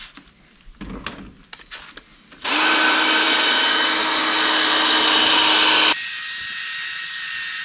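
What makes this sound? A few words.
power drill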